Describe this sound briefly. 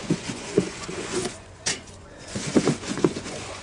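Charcoal briquettes clattering irregularly into a metal chimney starter as they are tipped from a plastic bag, with a few sharper knocks and the bag crinkling.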